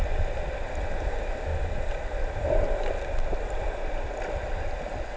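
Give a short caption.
Muffled underwater noise picked up by a camera just below the sea surface: a steady low rumble and wash of moving water.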